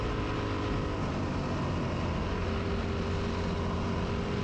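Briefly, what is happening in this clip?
On-board sound of a dirt bike under way: the engine runs steadily, its pitch rising and falling a little with the throttle, over a constant rush of wind and tyre noise.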